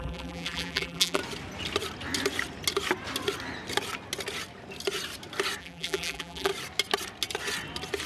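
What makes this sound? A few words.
spoon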